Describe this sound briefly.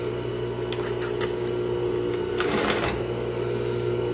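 Sewing machine running steadily as it sews an understitch along a seam, a continuous motor hum, with a few brief noises at irregular moments.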